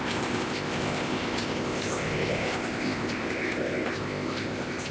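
Steady street traffic noise, an even rumble and hiss that swells slightly in the middle, with a few faint ticks.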